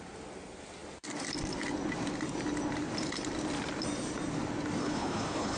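A bunch of keys jangling, with several sharp metallic clicks as a key goes into the Kymco Racing 150 scooter's ignition lock and is turned, over a steady low hum.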